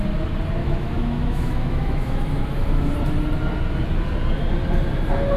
Banqiao District, New Taipei City - Take the MRT